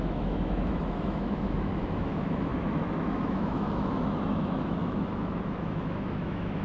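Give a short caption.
A vehicle on the move: steady engine hum under tyre and wind noise.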